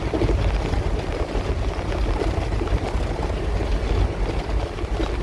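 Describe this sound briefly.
Steady low rumble of the truck's engine and its tyres running over cobblestone paving, heard inside the cab.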